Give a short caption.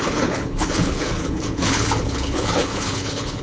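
Rummaging: irregular rustles, knocks and clatters of objects being moved about in a search for a screwdriver.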